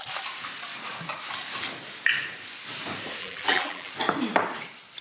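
Liquor being poured from a bottle into red plastic cups: a steady pouring hiss broken by several sharp clinks and knocks of the bottle and cups.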